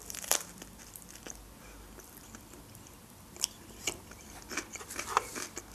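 Biting into and chewing a sprat sandwich on bread with lettuce: a sharp crunch about half a second in, then a run of crisp crunches and mouth clicks in the second half, over quiet chewing.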